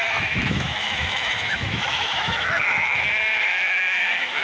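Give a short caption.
A large flock of Icelandic sheep bleating in a crowded fold, many calls overlapping.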